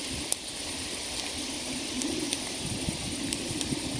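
Small campfire of dry grass and sticks burning, with a steady low rushing noise and a few scattered sharp crackles.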